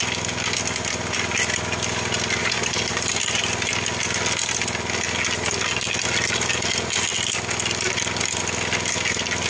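A machine's engine running steadily at an even speed, with scattered clicks and knocks over it.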